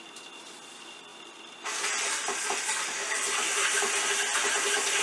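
KitchenAid stand mixer switched on about one and a half seconds in and then running steadily, its beater creaming butter, sugar and flour together in the steel bowl.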